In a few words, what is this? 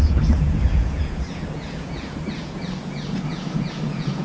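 bird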